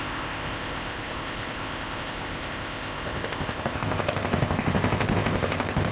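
A steady rushing noise, joined about three and a half seconds in by the fast, even beating of helicopter rotor blades, which grows louder.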